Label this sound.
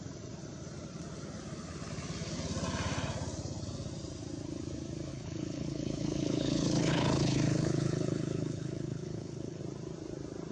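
road traffic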